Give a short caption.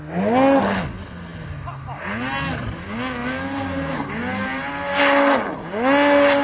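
Snowmobile engine revved in repeated bursts, its pitch rising and falling with each blip of the throttle as the sled churns through deep powder.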